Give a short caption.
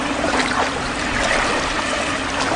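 Footsteps splashing and sloshing through shallow water as a person wades.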